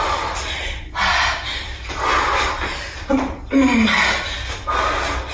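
A woman breathing hard through a kettlebell squat drill, with loud breaths about once a second. A short voiced exhale falling in pitch comes a little past the middle.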